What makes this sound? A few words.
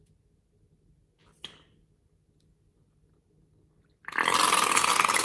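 balloon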